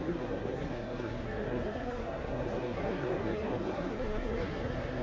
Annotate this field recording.
great long corridor halls of the ITU architecture building